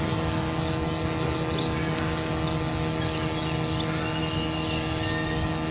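Steady outdoor ambience: a constant low hum and rumble, with a few faint high chirps and light clicks.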